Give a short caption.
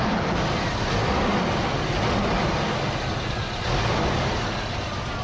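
Volvo 240's B230F four-cylinder engine running with newly fitted alternator and power-steering belts under heavy electrical load.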